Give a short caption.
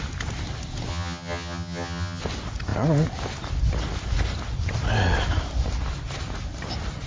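Footsteps of a person walking.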